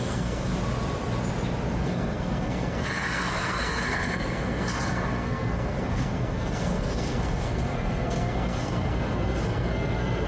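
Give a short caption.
Keikyu New 1000 series train's Toyo IGBT-VVVF inverter and traction motors as the train pulls away: several tones whine up in pitch together as it accelerates, over a steady rumble of wheels on rail.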